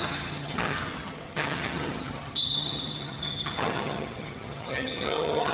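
A basketball dribbled on a hardwood gym floor, its bounces irregular, with sneakers squeaking and players calling out, all echoing in a large gymnasium.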